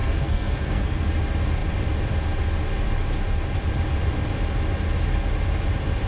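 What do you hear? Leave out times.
Steady cockpit noise in a Boeing 737-800 on the ground: a low rumble with constant hums, from its CFM56 engine running after start together with the air-conditioning and avionics fans.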